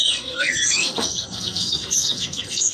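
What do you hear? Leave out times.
Caged green-winged saltators (trinca-ferro) singing against each other in a fast, unbroken stream of overlapping whistled phrases.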